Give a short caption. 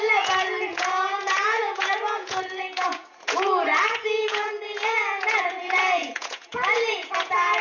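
Children singing into microphones, their voices holding long notes, with hands clapping in a steady rhythm to keep time.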